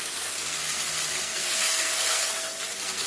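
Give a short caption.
Shark stick vacuum running on a shag rug and sucking up small rocks.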